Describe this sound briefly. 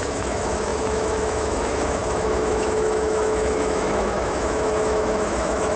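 Crickets chirping in a steady, high-pitched chorus, with a faint steady hum underneath.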